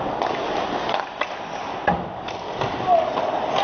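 Ice hockey play around the net: skate blades scraping and carving on the ice, with several sharp clacks of sticks and puck, and short shouts from players.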